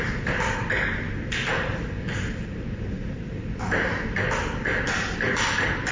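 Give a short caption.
Table tennis ball clicking off paddles and table in a rally.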